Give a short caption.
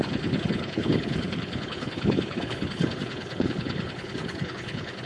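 Sailboat's auxiliary engine running at idle.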